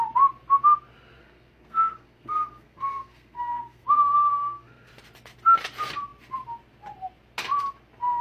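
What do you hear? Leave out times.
A man whistling a tune: a single clear pitch in short notes that step and slide up and down.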